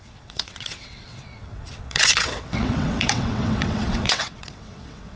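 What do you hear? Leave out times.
A handful of sharp clicks and snaps.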